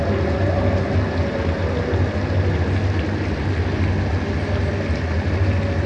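Chicken curry simmering in an iron karahi: a steady bubbling of the thick gravy, fading out near the end.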